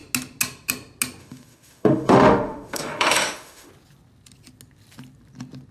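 Small hammer tapping a steel punch to drive the pin out of a treater valve's trunnion hub, five light metallic taps about three to four a second. About one and a half seconds in comes a much louder metal clank that rings on, then a second ringing clank a second later.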